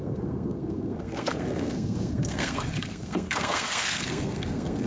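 A hooked wahoo thrashing and splashing at the surface beside the boat as it is gaffed, the splashing loudest from about three and a half seconds in. A steady low rumble of wind on the microphone runs underneath.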